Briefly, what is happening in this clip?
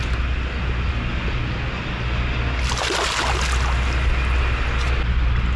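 A hooked fish splashing at the water's surface as it is played on a pole toward the landing net: a few short splashes.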